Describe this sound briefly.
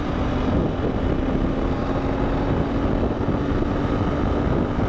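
Motorcycle riding noise on a Royal Enfield Continental GT650 at speed: wind rushing over the rider's microphone mixed with engine and road drone.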